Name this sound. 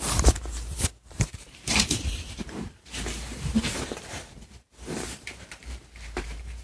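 packet rustling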